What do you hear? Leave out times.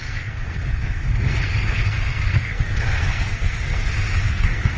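Freefall wind buffeting a helmet camera's microphone during a sit-fly skydive.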